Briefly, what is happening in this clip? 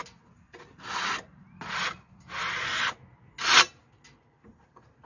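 Irregular scraping strokes of a hand-held tool across freshly sawn red oak boards, about a dozen in all, with a few sharp wooden knocks.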